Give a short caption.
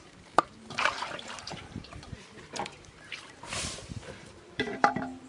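A large knife cutting and handling wet goat intestines on banana leaves: scattered sharp clicks of the blade with wet squelching, slippery sounds.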